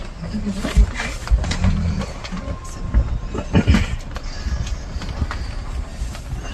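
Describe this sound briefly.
Two dogs interacting muzzle to muzzle: faint low grunts and snuffling, with a few short knocks.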